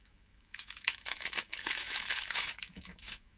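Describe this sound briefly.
Clear plastic shrink-wrap on a deck of cards being slit with a craft knife and peeled off.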